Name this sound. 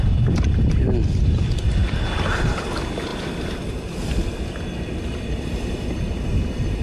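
wind noise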